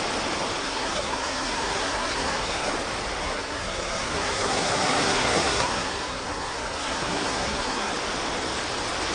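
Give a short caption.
Ocean surf: a steady rush of waves with four louder swells as waves break.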